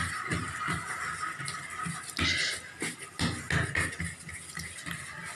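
Hands pressing and patting a large sheet of pizza dough flat on a tiled surface: soft, irregular pats and taps, with a few sharper ones in the second half.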